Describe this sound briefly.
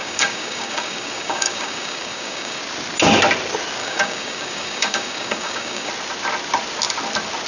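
Light, irregular metal clicks and ticks from hand tools working the ignition coil mounting bolts on a Predator 212 small engine.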